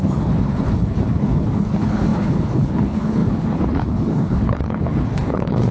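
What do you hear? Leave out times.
Wind buffeting the microphone of a camera held outside a moving car, over the low drone of the car's engine and tyres on the road.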